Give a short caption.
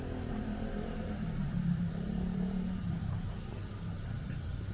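A motor vehicle's engine running close by.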